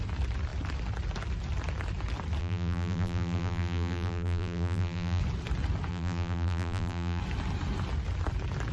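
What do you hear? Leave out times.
Steady rain pattering on a tarp, with scattered drips, while breath is blown through a fire-blowing pipe into a small wood-burning stove.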